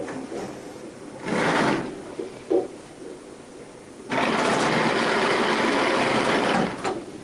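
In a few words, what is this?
model train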